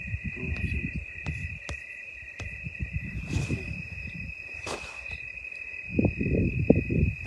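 Crickets trilling in a steady, unbroken high chorus, over low rumbling handling noise and a few brief crackles.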